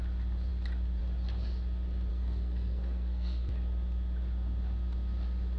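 Steady low electrical mains hum, with faint scattered clicks and room noise over it.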